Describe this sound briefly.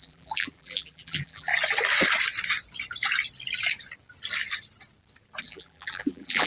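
Water splashing and dripping in a shallow pond.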